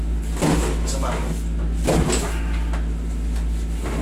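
Two short knocks about a second and a half apart over a steady low hum, as a man's leg is bent and moved on a padded treatment table.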